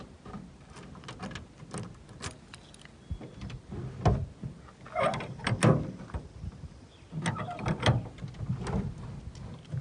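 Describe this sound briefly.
Key being turned in the chrome outside hatch-window handle lock of a 1953 DeSoto station wagon, with scattered small metallic clicks and rattles from the key and handle.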